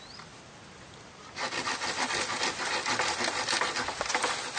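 Dense, irregular rustling and scraping of leaves, grass and sticks being handled and worked, starting about one and a half seconds in after a quiet stretch.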